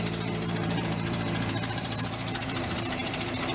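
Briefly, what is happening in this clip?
Gasoline engine of a vintage engine-driven air compressor running steadily under load, building air pressure with the outlet shut off.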